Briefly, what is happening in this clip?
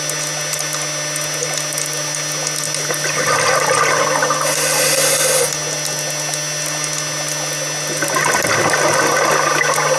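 A scuba diver breathing through a regulator underwater.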